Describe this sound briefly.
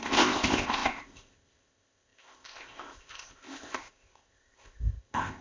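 Packaging being handled and unwrapped: spells of rustling and crinkling with knocks and clicks.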